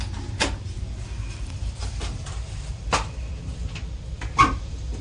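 Steady low rumble inside an old railway carriage, broken by a few sharp metallic clicks and knocks. The first, just under a second in, comes as a hand works the compartment's metal door latch; the loudest comes about four and a half seconds in.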